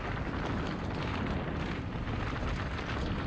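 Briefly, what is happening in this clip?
Wind buffeting the microphone over the steady rumble of a mountain bike riding a rough trail, with frequent short knocks and rattles from the bike.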